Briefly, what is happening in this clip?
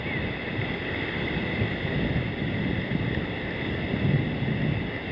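Steady wind noise on the microphone over ocean surf washing up the beach.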